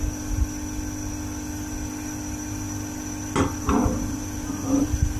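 A steady electrical hum, with a steel ladle clicking sharply against the pan about three and a half seconds in, then a few softer knocks and scrapes as it is moved through the hot milk.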